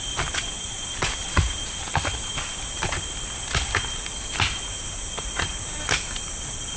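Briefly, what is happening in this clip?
A short-handled digging tool chopping into forest soil and roots: about a dozen sharp, irregular strikes.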